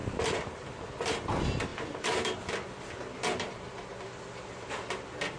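Hands pressing a new LED backlight strip onto its aluminium heatsink on the TV's sheet-metal back chassis, giving irregular clicks and light knocks, with the loudest knock about two seconds in.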